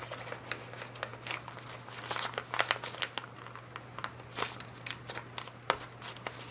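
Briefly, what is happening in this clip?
Origami paper being folded and creased by hand: faint, irregular crinkling and crackling of the paper as the fingers press and shift the folds.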